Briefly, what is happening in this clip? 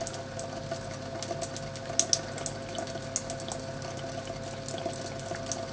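A cat lapping from a thin stream of running tap water: quick irregular wet clicks over the steady splash of the stream, which carries a constant hum.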